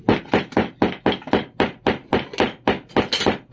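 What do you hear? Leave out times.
Rubber mallet tapping a wooden dowel leg into a plywood base.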